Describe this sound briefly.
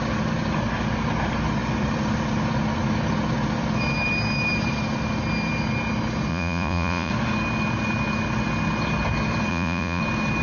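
Mack LEU McNeilus Autoreach automated side-loading garbage truck running steadily.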